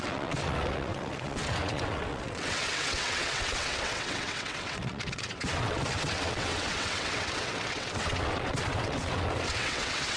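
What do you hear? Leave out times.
Aerial firework shells bursting in a dense, continuous barrage: repeated booms over rapid, unbroken crackling.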